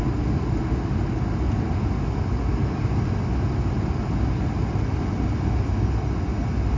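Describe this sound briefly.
Loud, steady drone of a jet airliner's engines and rushing air, heard from a window seat inside the cabin, deep and unchanging.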